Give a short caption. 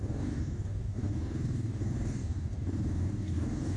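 Kawasaki Brute Force 750 ATV's V-twin engine running under load while driving through a muddy rutted track, its revs rising and falling with the throttle.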